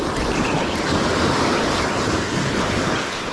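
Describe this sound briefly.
Surf breaking and washing up the beach, with wind buffeting the microphone. The noise swells and eases in long surges as waves come in.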